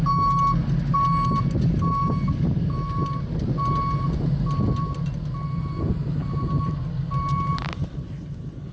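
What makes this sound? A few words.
backup alarm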